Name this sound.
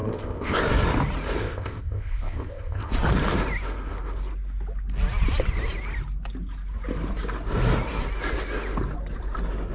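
water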